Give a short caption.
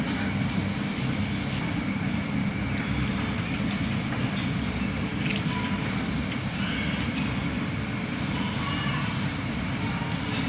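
Tropical rainforest insects droning in a steady, unbroken high-pitched hum, over a low rumble.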